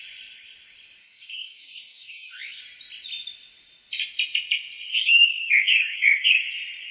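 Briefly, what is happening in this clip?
Several songbirds singing at once without a break: high chirps, rapid trills and downward-sliding whistled phrases overlapping one another.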